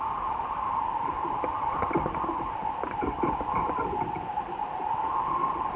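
Lapping, gurgling seawater with scattered small clicks, over a steady, wavering high hum. The sound cuts off suddenly near the end, leaving a faint low hiss.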